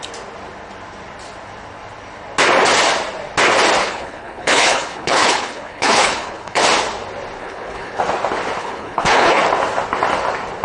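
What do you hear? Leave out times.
Revolver shots fired during a timed action-shooting stage: about thirty sharp reports in quick strings, each with a short echoing tail.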